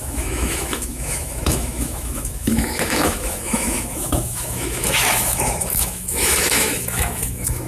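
Footsteps on a carpeted floor and rustling handling noise from a handheld camera, heard as irregular soft knocks and rustles over a steady low hum.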